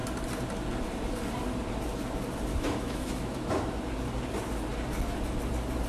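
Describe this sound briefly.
Steady mechanical hum over a low rumble, with a few scattered sharp clicks.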